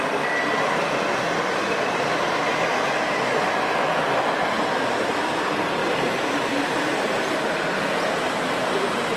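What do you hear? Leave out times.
Steady mechanical running noise of radio-controlled model construction machines at work, a tracked loader among them.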